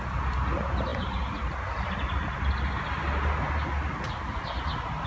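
Outdoor ambience: a steady low rumble with faint, rapid high chirps that come and go several times.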